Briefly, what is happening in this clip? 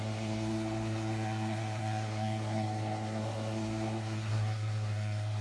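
Turbocharged KA24DET 2.4-litre four-cylinder in a Nissan 240SX running on a chassis dyno.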